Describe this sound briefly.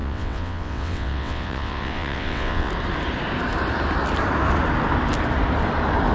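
Street traffic noise.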